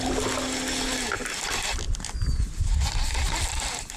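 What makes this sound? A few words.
trolling motor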